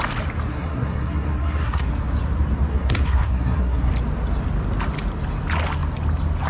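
Shallow river water sloshing and splashing in short bursts as hands work a fishing net and a collapsible ring trap at the water's edge, over a steady low rumble.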